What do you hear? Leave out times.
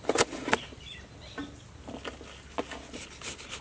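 Kitchen knife cutting through watermelon on a metal plate.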